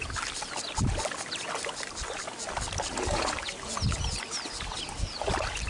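Warthog piglets and a sow moving in a shallow mud wallow: wet splashing and sloshing of muddy water, with scattered short knocks and a few low thumps. Short high chirps come and go in the background.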